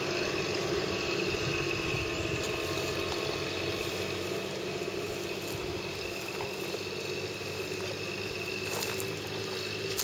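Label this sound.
engine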